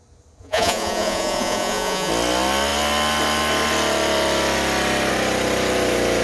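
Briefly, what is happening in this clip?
Craftsman two-stroke gas leaf blower being pull-started.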